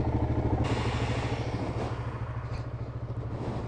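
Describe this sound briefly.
Yamaha Grizzly 700 ATV's single-cylinder engine running as it rides a rough trail, with scattered knocks and clatter.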